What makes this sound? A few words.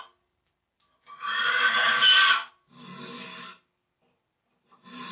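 angle grinder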